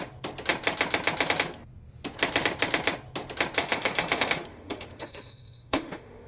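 Typewriter keys clacking in quick runs with short pauses between them. This is followed by a brief high ding about five seconds in and a single sharp clack a moment later.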